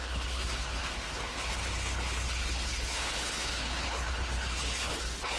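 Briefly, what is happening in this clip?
Cutting torch hissing as it cuts through rusted, seized shock absorber bolts on a semi truck's rear suspension.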